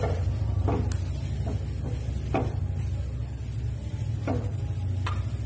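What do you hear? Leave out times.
Wooden spatula stirring curry leaves and mustard seeds frying in hot mustard oil in a small steel pan, a tadka tempering.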